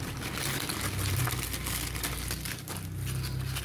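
Crinkling and rustling of paper and plastic food wrapping being handled, in scattered short crackles over a low steady hum.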